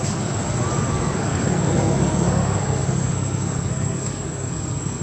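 Outdoor ambience: a steady high-pitched insect drone over a low rumble that swells and fades in the middle, with one faint short chirp about half a second in.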